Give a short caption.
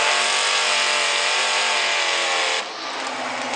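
Open-rail mini pulling tractor engine at full throttle dragging a weight-transfer sled.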